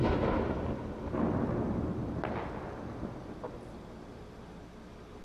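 Aerial firework shells bursting: a loud boom shortly after the start followed by a long fading rumble, a sharp crack near the middle, and another loud boom near the end.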